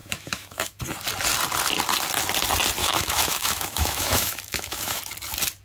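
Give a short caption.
A cardboard shipping box being opened by hand: packing tape and cardboard tearing, with cardboard crinkling and rustling as it is handled, and a few sharp clicks.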